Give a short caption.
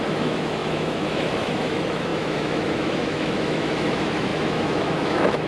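Steady hum of an idling diesel semi truck engine, mixed with wind noise on the microphone.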